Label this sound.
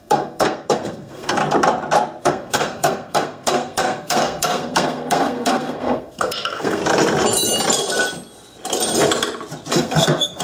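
hammer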